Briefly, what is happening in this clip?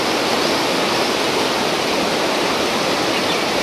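Steady rush of fast, churning river rapids.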